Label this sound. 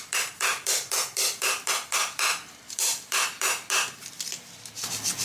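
sugar shaker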